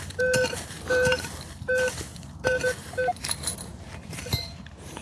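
Minelab Manticore metal detector giving short low beeps, about seven in the first three and a half seconds, as the coil passes back and forth over a buried target reading 37. Sharp clinks and scrapes are mixed in. The beeps stop a little past halfway, leaving scattered softer clicks.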